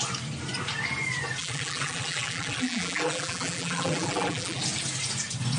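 Wet chewing and mouth sounds of a person eating ripe jackfruit pods, with a few louder smacks about three and four seconds in, over a steady hiss.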